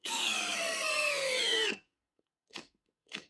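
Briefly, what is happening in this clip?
Makita 18V sub-compact brushless drill driving a 3-inch screw into oak at high speed. After a brief stuttering start, the motor whine sinks steadily in pitch as it bogs down under the load.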